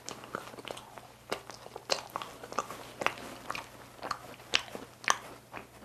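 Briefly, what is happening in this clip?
A person chewing a mouthful of cream-filled flaky pastry (saeng-cream pandoro), with irregular crisp crackles and clicks of the laminated crust and wet mouth sounds.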